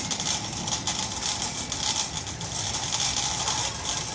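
Wire-basket shopping trolley pushed over a concrete floor, its wheels rolling and its metal frame rattling steadily.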